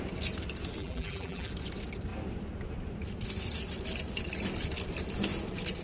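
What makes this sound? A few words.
snail shells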